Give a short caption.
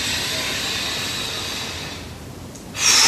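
Slow, deliberate breathing exercise: quieter breaths in through the nose alternate with louder breaths blown out through pursed lips, like blowing through a straw.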